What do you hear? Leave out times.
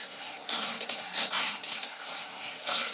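Hot Wheels toy cars clattering through a plastic wall-mounted track set, in three bursts of rattling clicks.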